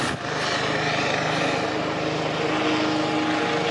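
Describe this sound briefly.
Police helicopter flying overhead.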